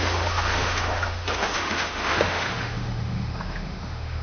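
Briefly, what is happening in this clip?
Water splashing and sloshing as a capybara flees through shallow water.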